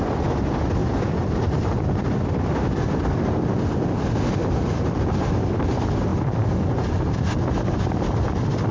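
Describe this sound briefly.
Wind buffeting the microphone of a moving scooter, over the steady drone of its engine and road noise.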